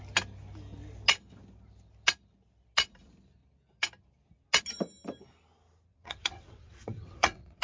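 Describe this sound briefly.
Metal hand tools clinking and knocking against each other and on metal while an engine is being stripped.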